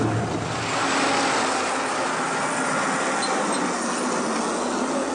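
Old converted school bus running on a rough dirt road. Inside the cabin there is a low engine drone; about half a second in this gives way to a broad, steady noise of engines and tyres on the track.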